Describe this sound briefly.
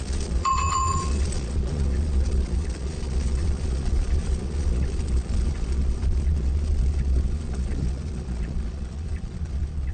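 Steady low rumble of a car driving, road and engine noise as heard from the moving vehicle.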